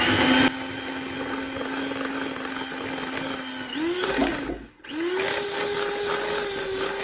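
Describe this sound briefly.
Kiwi electric hand mixer running as it beats flour into cake batter in a bowl.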